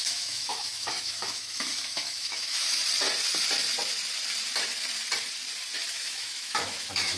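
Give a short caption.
Hot oil sizzling in a steel wok while a metal spatula scrapes and clinks against the pan.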